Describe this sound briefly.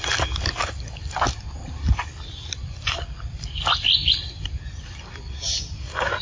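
A macaque chewing and biting into fresh fruit at close range: irregular crunches and wet clicks.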